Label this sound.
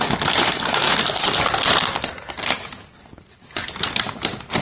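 paper bag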